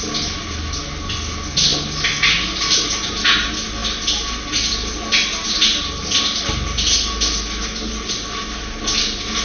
small mics placed in the drainage well on the street